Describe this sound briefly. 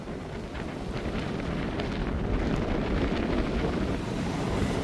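Sea waves washing in over a beach of rounded pebbles and boulders, with wind rumbling on the microphone.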